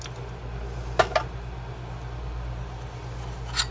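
Soldering iron tip being wiped clean: short scratchy rubs about a second in and again near the end, over a steady low hum.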